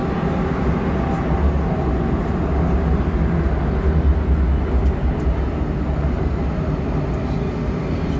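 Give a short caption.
M4 metro train running, heard from inside the car: a steady low rumble of wheels and running gear.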